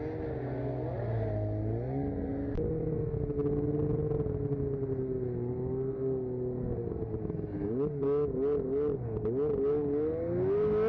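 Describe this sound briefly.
Snowmobile engine running under throttle, its pitch rising and falling as the rider works the throttle.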